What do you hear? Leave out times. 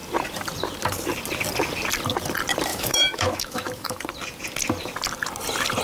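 Eating sounds of people chewing seafood such as sea snails, octopus and clams, with many irregular small clicks of shells and chopsticks.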